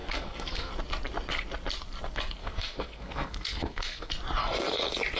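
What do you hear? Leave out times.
Close-miked chewing and biting of sauce-dipped pork intestine, a dense run of wet mouth clicks and smacks.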